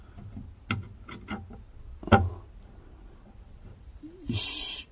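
Light knocks of a wooden ceiling hatch panel being pushed into place from below, the loudest about two seconds in, followed near the end by a short scrape of the board sliding.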